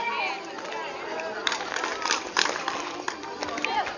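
Several voices of a group outdoors, calling out and talking at a distance, with a few short, sharp sounds in the middle.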